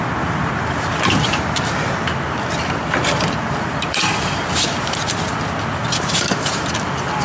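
A few separate sharp metallic clicks and knocks of hand tools being handled at a truck's front brake assembly. The loudest comes about three and a half seconds in.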